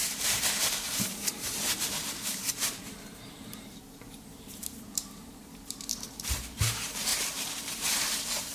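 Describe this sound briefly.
Handling of a red Victorinox Swiss Army knife and a paper tissue: rustling and scraping.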